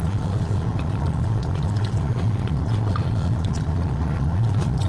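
Close-miked chewing with faint scattered mouth and fork clicks, over a steady low hum inside a truck cab.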